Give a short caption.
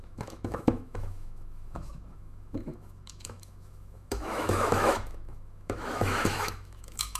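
Sealed Topps Tier One trading-card hobby boxes knocked and shifted about on a table.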